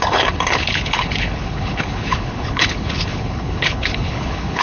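Irregular rustling and light clicks of small items being handled, with a sharper click about three seconds in and another near the end.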